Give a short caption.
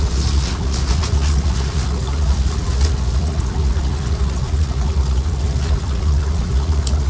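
Steady low rumble of wind buffeting the microphone, with scattered short rustles and crackles from twigs, leaf litter and a plastic bag being handled.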